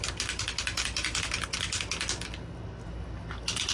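Small shimmer spray bottle being shaken, rattling in quick, even clicks in two bouts: a long one of about two seconds, then a shorter one near the end.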